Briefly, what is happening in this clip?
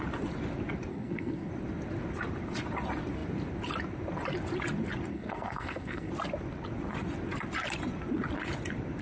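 Hands squelching and sloshing through wet mud and shallow water, as a series of short, irregular wet splats while groping in the mud for fish.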